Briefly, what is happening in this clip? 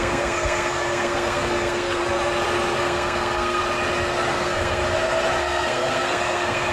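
UAZ off-roader's engine idling steadily with a constant hum, the vehicle standing stuck in muddy water.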